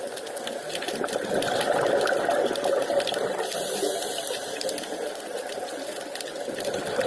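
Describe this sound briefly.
Scuba diver breathing through a regulator underwater, heard on the camera's microphone.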